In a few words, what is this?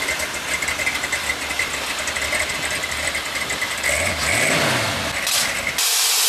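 air suspension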